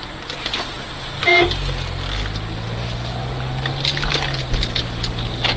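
A short car horn toot about a second in, over the low hum of a car engine that rises gently and then eases off, heard from inside the car.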